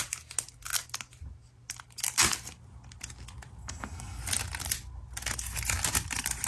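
Foil Pokémon booster pack wrapper being torn open and crinkled in short rips and crackles, the sharpest a little before two and a half seconds in.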